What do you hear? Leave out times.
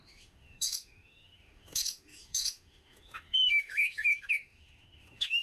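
Male oriental magpie-robin singing vigorously.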